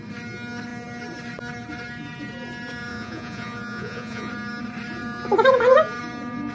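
Electric hair clippers humming steadily as they cut hair. A short burst of a voice comes in about five seconds in.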